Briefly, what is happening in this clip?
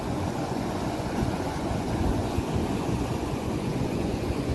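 Hot water from the Boiling River hot spring rushing and splashing over rocks into the river: a steady, even rush of water.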